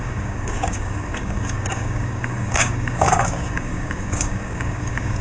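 Light handling noise from a plastic blister pack: a few soft clicks and rustles, with one sharper click about two and a half seconds in and a short cluster just after, over a faint low hum.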